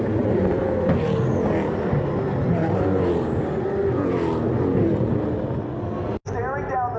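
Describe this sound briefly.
Race cars passing at speed one after another along the circuit, engine notes rising and falling through the gears.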